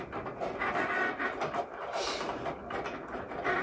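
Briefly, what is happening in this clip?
Cricut Explore cutting machine running a test cut on cardstock, its motors whirring as the blade carriage and rollers move the mat back and forth.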